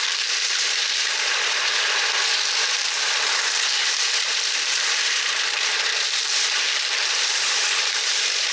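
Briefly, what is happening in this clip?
John Deere 3050 tractor working a reach-arm flail hedge cutter through a hedge: a steady engine drone under load with the dense, crackling hiss of the spinning flail head chopping brush.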